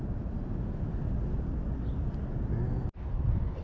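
Steady low rumbling outdoor noise, which drops out for an instant about three seconds in.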